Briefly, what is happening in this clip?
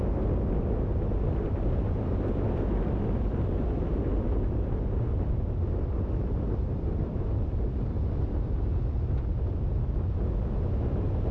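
A car driving steadily on a wet asphalt road: constant tyre and road noise over a deep, unbroken rumble.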